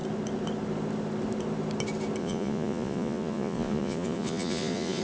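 A glass wine bottle wrapped in an inked rubber-band stamp, rolled by hand across a sheet of paper on a metal tabletop: faint rustling and small glassy clinks over a steady low hum, with one sharp click near the end.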